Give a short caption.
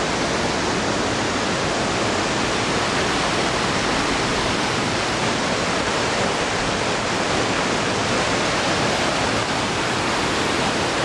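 A mountain stream rushing over boulders: a loud, steady rush of water.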